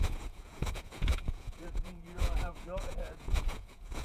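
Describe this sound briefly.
Muffled handling noise from a covered microphone.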